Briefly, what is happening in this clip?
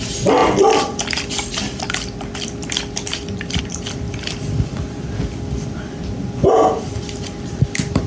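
Fingernails tapping and clicking on a phone case and its PopSocket grip in quick, irregular taps, over a faint steady hum. Three short, louder bark-like yelps break in.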